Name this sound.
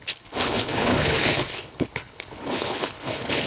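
plastic bag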